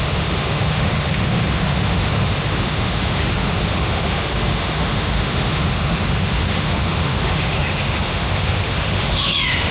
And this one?
Soundscapes > Nature
Mill St ambience and beaming full moon 08/19/2024
Night moon ambience
moon, ambience